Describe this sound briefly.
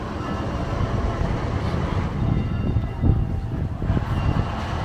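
Steady low rumble of passing motor traffic.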